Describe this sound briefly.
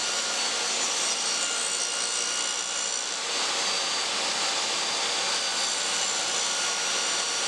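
DeWalt table saw running steadily with a high motor whine while a mahogany piece is fed along the fence to rip its edge.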